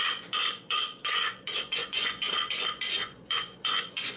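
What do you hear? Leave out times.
Pestle pounding cucumber salad in a clay mortar.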